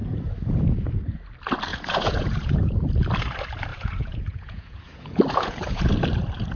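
Water splashing in several short bursts as a trout is handled and thrashes at the surface in knee-deep bay water, over a steady low rumble of wind on the microphone. One sharp click about five and a half seconds in.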